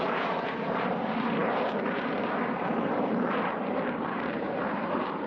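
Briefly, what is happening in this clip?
Saab 37 Viggen fighter's Volvo RM8 turbofan jet engine, loud and rushing with a sweeping, phasing quality as the jet banks and turns overhead in a display.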